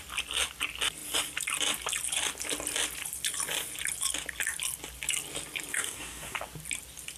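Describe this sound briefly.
Close-miked chewing of a mouthful of thick stir-fried noodles.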